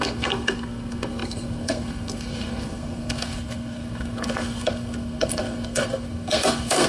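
Light, scattered clicks and taps of hands and thread working around the needle of a home embroidery machine as it is rethreaded with a new thread colour, with a few louder, sharper clicks near the end. A faint steady hum runs underneath.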